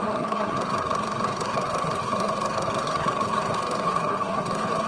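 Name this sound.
milling machine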